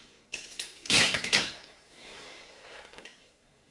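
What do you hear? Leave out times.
A large piece of carpet being pulled and dragged by hand, its backing scraping and rustling against the carpet underneath in about five separate noisy bursts.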